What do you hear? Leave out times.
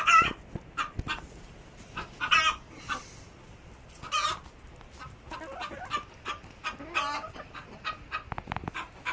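A flock of Leghorn chickens clucking: a steady run of short clucks with several louder calls scattered through.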